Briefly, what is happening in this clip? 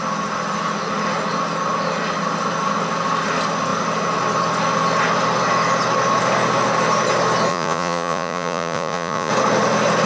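Vossloh G1700 BB diesel locomotive approaching and passing close by, its engine hum and a high whine growing steadily louder.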